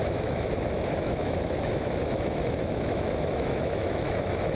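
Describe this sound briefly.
Apollo Jet Star microlight trike's engine and pusher propeller running steadily in level cruise flight, a constant drone that does not change, mixed with wind rush over the wing-mounted camera.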